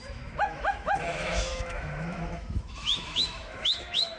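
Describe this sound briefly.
Sheep and lambs bleating, several animals calling over one another.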